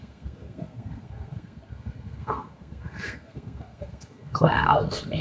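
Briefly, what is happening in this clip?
Vaping on a tube mod with a rebuildable dripping atomizer.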